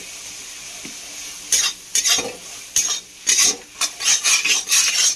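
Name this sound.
frying and stirring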